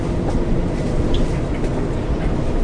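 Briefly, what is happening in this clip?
Electric suburban train running between stations, heard from inside the carriage: a steady low rumble with a constant hum of several tones, and scattered light rattles and clicks.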